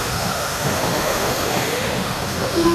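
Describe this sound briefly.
Radio-controlled race trucks running on a dirt track: a steady hiss of motors and tyres, with brief whines rising and falling in pitch as they speed up and slow down.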